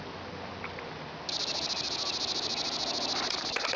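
An insect starts a high, steady, fast-pulsing buzz about one and a half seconds in. Near the end there is a short cluster of sharp clicks.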